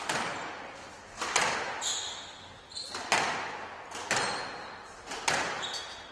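A squash rally: the ball is struck by rackets and smacks off the court walls about once a second, each hit ringing with echo in the enclosed court. Short high squeaks come between the hits, like court shoes on the floor.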